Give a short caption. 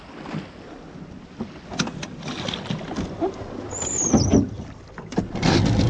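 Boat motor running steadily under way, with wind rushing over the microphone.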